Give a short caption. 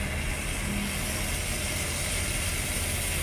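Diesel engines of a crawler excavator and a dump truck running steadily in a low drone while the excavator loads the truck.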